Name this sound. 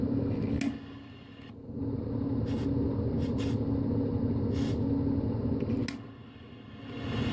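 butane torch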